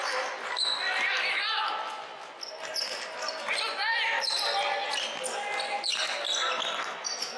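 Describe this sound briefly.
Basketball dribbled and bouncing on a wooden court, with many sharp bounces, short squeaks from sneakers, and shouting voices ringing in a large indoor hall.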